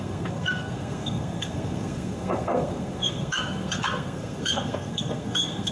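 Dry-erase marker squeaking against a whiteboard in about a dozen short, irregular strokes of handwriting.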